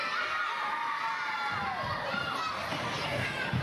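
A crowd of children shouting and cheering together, many high voices overlapping, one long call falling in pitch over the first two seconds. Low thuds of feet on the stage boards join in during the second half.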